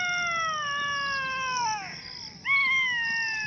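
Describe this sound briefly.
Jackal howling: long wavering howls that fall in pitch.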